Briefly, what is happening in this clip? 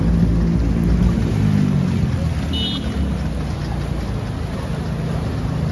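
Motorcycle and car engines revving as they push through deep floodwater, over the wash of splashing water.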